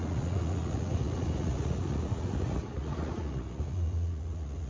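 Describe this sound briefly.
Cold start of a 1976 Corvette's Chevy 350 V8 with newly installed spark plugs.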